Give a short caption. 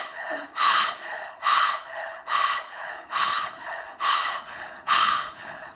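Rapid, even panting through the wide-open mouth with the tongue stuck out: the simha kriya (lion breath) yoga practice.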